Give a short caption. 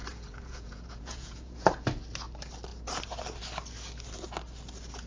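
Handling of packaging and small metal handlebar-riser parts: rustling and crinkling, with scattered clicks and knocks as parts are pulled free.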